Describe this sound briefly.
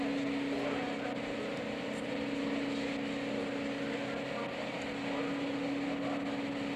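Marshmallow packaging machinery running steadily: a constant hum with a strong low tone over an even mechanical noise.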